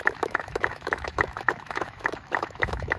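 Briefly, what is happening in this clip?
Steady hand-clapping applause from a lined-up group of footballers and the referee: many hands clapping at once in a dense patter.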